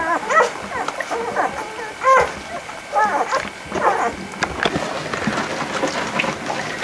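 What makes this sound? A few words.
puppy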